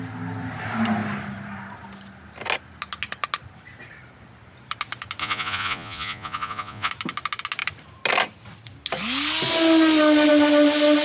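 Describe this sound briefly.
Ryobi electric orbital sander running steadily against the boat's painted deck, a constant motor hum.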